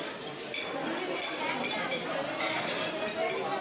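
A roomful of diners chatting over one another, with plates, cutlery and glasses clinking every second or so.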